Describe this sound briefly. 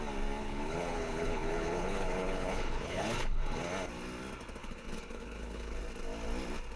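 Husaberg TE300 two-stroke enduro bike engine being ridden hard, revving up and easing off again and again.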